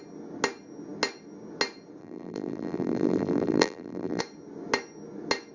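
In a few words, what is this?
hammer on anvil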